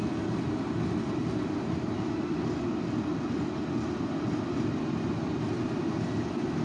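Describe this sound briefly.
Asphalt milling machine running steadily: a continuous, loud heavy-engine drone that holds without breaks or changes.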